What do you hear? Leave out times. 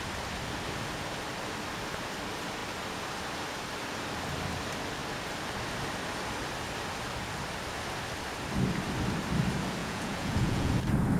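Heavy rain falling steadily on a corrugated sheet roof in a strong wind.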